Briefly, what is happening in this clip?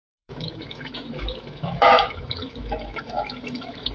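Thick tomato stew bubbling in a large aluminium pot.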